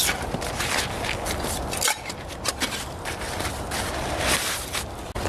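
Fabric rustling and crinkling as gear is rummaged out of a backpack: a run of short, crackly scrapes of nylon and canvas, with one sharper crinkle about two seconds in.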